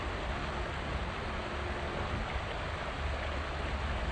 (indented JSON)
{
  "title": "Borbeck - Mitte, Essen, Deutschland - essen, schloß borbeck, lake with fountains",
  "date": "2014-04-16 15:20:00",
  "description": "Auf einer Veranda am Teich des Schloß Borbeck. Der Klang von drei Wasserfontänen und einem kleinen Seezufluß. Im Hintergrund Verkehrsgeräusche von der Schloßstraße.\nAt the small lake of Schloß Borbeck. The sound of three water fountains and a small stream running into the lake. In the distance traffic from the Schloßstreet.\nProjekt - Stadtklang//: Hörorte - topographic field recordings and social ambiences",
  "latitude": "51.47",
  "longitude": "6.94",
  "altitude": "71",
  "timezone": "Europe/Berlin"
}